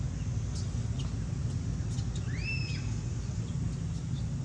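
A young macaque gives one high, thin squealing call about two seconds in, rising quickly, held level and then dropping off, over a steady low rumble.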